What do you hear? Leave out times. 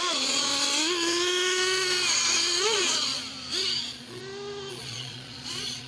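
A 1/8-scale Losi 8ight-T 3.0 RC truggy's nitro engine being throttled, its high-pitched note rising and falling over and over with each blip of the throttle.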